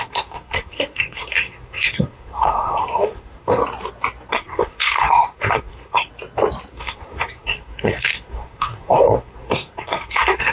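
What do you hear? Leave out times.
Close-miked chewing and biting of tteokbokki rice cakes in sauce: a steady run of wet mouth clicks and smacks, with a few longer wet mouth sounds in between.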